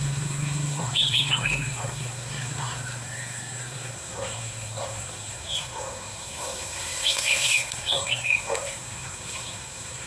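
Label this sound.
bird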